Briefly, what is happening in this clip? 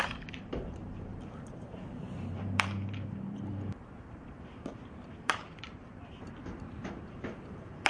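Softball bat hitting pitched softballs in batting practice.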